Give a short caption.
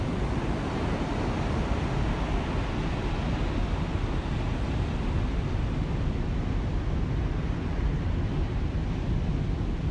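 Steady rushing noise of heavy ocean surf breaking on a beach, even and continuous with no distinct single wave crashes.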